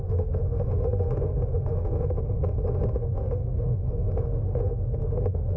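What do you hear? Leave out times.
Bicycle rolling over cobblestones: a loud, steady rumble with many small rattles.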